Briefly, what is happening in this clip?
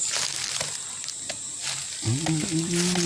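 Machete blade cutting into the rind of a tarap fruit held in the hand, giving scattered light clicks and scrapes.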